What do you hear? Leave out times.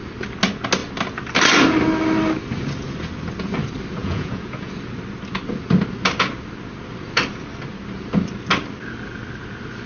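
Epson Stylus Photo TX650 inkjet printer running its power-on initialisation: a series of mechanical clicks and short motor whirs from the print carriage and feed mechanism.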